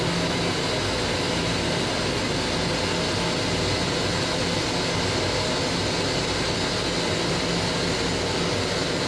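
Steady hum and rumble of a Long Island Rail Road M7 electric railcar, heard from inside its small restroom, with a few steady low tones from the car's equipment.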